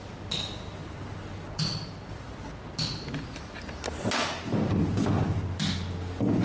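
Stylus tapping on an interactive whiteboard's screen: about seven sharp taps, roughly one a second, each with a short high ring.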